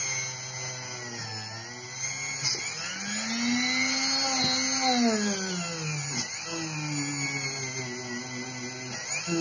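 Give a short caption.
Handheld rotary tool with a green abrasive wheel grinding rusty steel, removing rust from antique hand-drill auger bits. The motor runs continuously over a high grinding hiss, its pitch rising and falling as the steel is worked against the wheel.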